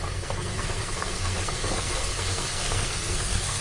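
Gujiya deep-frying in hot oil in an aluminium kadhai: a steady sizzle of bubbling oil, dense with small crackling pops, over a low steady hum.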